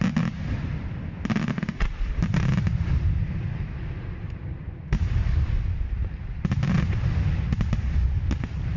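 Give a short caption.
Aerial firework shells bursting in quick succession.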